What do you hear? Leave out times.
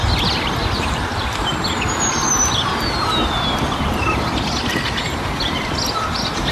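Footsteps of someone walking on an asphalt railway platform, with wind rumbling on the microphone and birds chirping.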